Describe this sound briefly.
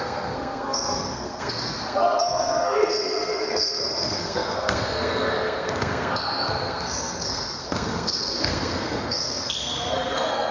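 Live basketball play in an echoing gym hall: players' voices calling out, the ball bouncing on the hardwood floor, and many short, high sneaker squeaks.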